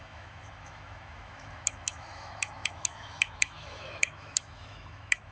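About ten sharp, irregularly spaced clicks over a steady low hum.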